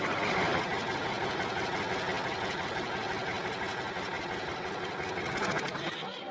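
Steady, loud engine-like running noise of a small motor that cuts off abruptly near the end.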